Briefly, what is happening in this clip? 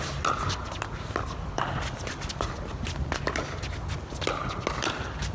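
Pickleball rally.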